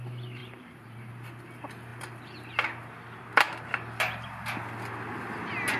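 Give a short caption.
Young chickens clucking and peeping.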